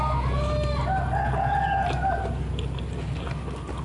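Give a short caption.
Chickens clucking.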